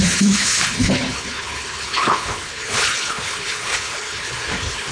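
Water from a kitchen tap splashing into a sink for about a second, with a few light knocks, followed by faint clinks of things being handled.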